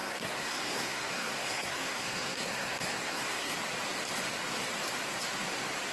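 Sticks prodding and raking through ash and charred wood in a fire pit, giving a few light knocks and clicks over a steady background hiss; the sharpest knock comes about half a second in.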